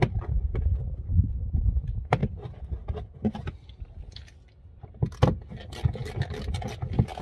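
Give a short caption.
Hands working with tools behind a car's wheel-arch liner: scraping, metal clicks and rattling, with handling rumble on the microphone.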